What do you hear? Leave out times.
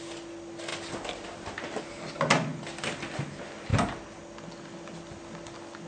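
Small handling noises.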